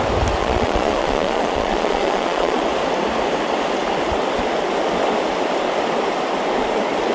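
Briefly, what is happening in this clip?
Steady rush of a fast, shallow river running over riffles around the wading angler.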